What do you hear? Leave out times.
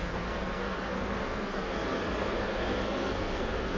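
Steady background noise of an underground car park heard from inside a parked, silent electric car with its driver's door open.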